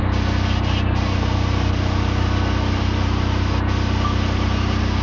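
Steady, unchanging low hum of an idling car engine.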